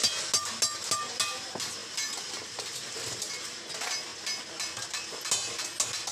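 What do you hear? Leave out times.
A hand hammer striking a galvanized sheet-steel bucket body over a steel stake, closing its folded side seam.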